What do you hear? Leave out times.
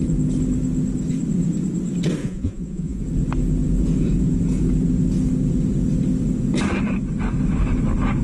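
A steady low mechanical hum with a faint high whine, broken by a few sharp clicks and knocks.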